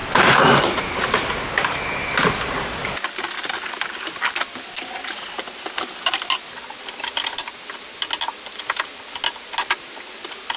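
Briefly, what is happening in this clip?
Plastic trim clicking and rattling as it is worked off a car's door pillar.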